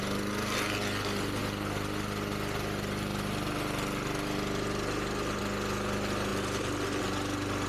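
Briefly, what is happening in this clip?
Lawn mower running steadily as it mows up a heap of cut, wet dahlia stems and zucchini leaves.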